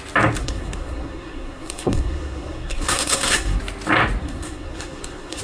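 A deck of oracle cards being shuffled by hand: irregular clacks and rustles as the cards slap together, coming in a few clusters, with the sharpest clack near the end.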